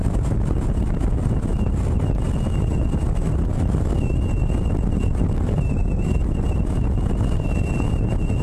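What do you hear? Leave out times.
Steady wind rush and road noise on a camera mounted on the roof of a moving car, with a thin, slightly wavering whistle running through it.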